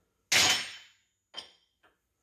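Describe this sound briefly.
Handheld electric drill spinning a taper-cone chamfer tool against the bore edge of a Chevy 283 connecting rod, breaking the edge.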